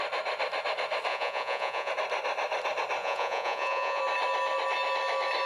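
Sound unit of a G-scale Bachmann three-cylinder Shay model locomotive playing fast, even steam chuffing through its speaker. About three and a half seconds in, a track magnet under the locomotive triggers its bell sound, which keeps ringing steadily over the chuffing.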